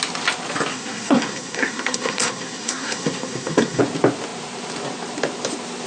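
Scattered light clicks and knocks of a plastic cordless phone base being hung onto screws in a wooden wall block and pressed into place, with the sharpest knock about a second in and a few more around three and a half seconds in.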